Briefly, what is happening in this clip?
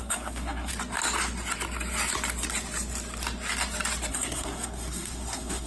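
Small, old cardboard ammunition packet being worked open by hand: quiet rustling and scraping of stiff cardboard, with a few light ticks.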